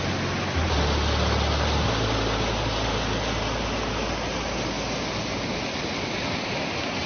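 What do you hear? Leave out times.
Steady rush of water, an even roar with no breaks.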